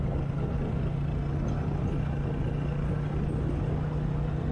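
A vehicle's engine running steadily while moving along a road, with a constant low hum and road noise throughout.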